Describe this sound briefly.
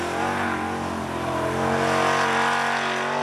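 Formula Offroad hill-climb buggy's engine at full throttle, the revs swinging sharply up and down as the spinning tyres claw up a steep sand slope. The revs drop and flare again several times.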